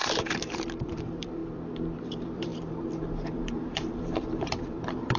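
A trading-card pack wrapper crinkling and tearing for about a second near the start, then scattered light clicks and ticks as the hockey cards are slid and flicked through the hands.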